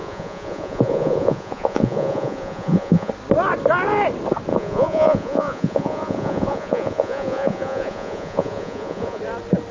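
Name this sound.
voices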